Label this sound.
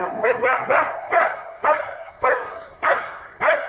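dog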